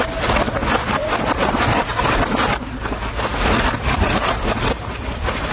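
Rapid, irregular crackling and knocking as roasted sotol heads are handled and tossed at a steaming pit oven.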